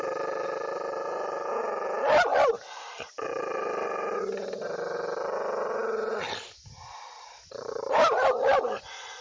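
An angry dog snarling and growling in long, steady stretches, broken by a loud bark about two and a half seconds in and a few quick loud barks near the end.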